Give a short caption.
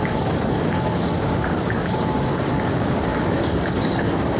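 Typhoon wind and rain outdoors.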